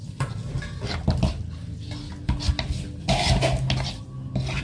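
Metal spoon clinking and scraping against a pan while pieces of grilled chicken are stirred into a thick spice sauce, with a busier run of scraping about three seconds in.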